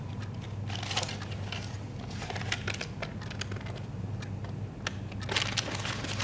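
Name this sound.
paper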